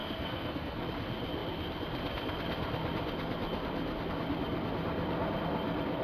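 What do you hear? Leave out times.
Helicopter running steadily: the rotor's rapid chop under a steady high tone.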